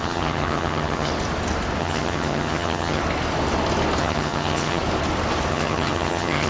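Steady ambient noise: an even hiss over a constant low hum, with no distinct event standing out.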